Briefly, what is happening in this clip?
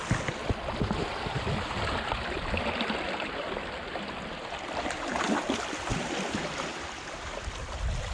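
Small waves lapping and washing among shoreline rocks and stones, with scattered small clicks.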